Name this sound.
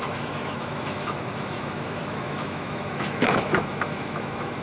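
knock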